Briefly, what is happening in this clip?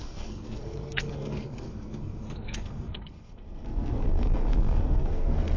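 A car's engine running with road noise, heard through a dashcam inside the cabin.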